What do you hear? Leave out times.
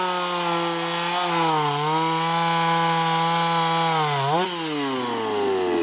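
Stihl 026 chainsaw with a home-modified, opened-up muffler cutting hard crotch wood at full throttle. The engine pitch dips hard several times under load, typical of a chain that may be a little dull.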